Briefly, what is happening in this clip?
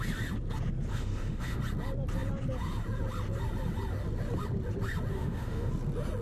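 Small fishing boat's motor running steadily while trolling.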